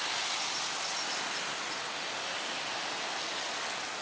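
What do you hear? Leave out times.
Boeing 777-300ER's twin GE90 jet engines during a landing.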